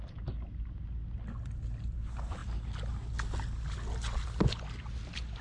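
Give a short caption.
Hands rustling through grass and weeds and squelching in shallow mud and water, a scatter of short crackles and small splashes over a steady wind rumble on the microphone.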